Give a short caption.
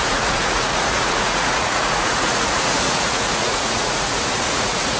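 Forest ambience.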